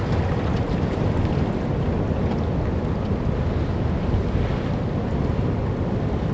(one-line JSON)
{"title": "Jizazalay, Ponso no Tao - Waves and tides", "date": "2014-10-29 10:21:00", "description": "Waves and tides\nZoom H2n MS +XY", "latitude": "22.08", "longitude": "121.52", "altitude": "9", "timezone": "Asia/Taipei"}